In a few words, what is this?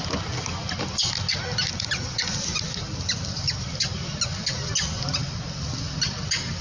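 animal calls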